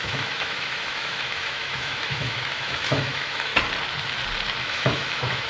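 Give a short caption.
Kitchen knife chopping cabbage on a wooden board, a quick run of chops.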